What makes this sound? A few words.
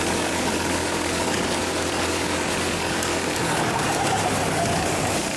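kart engine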